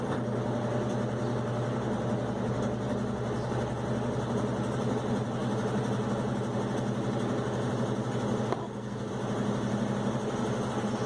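Steady machine hum with a low buzz, dipping briefly about eight and a half seconds in.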